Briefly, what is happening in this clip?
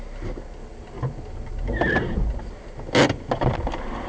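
Loud, distorted vehicle noise from a dash-cam-style recording.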